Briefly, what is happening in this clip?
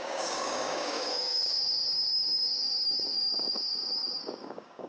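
NJ Transit bi-level push-pull train passing through the station at speed on the near track.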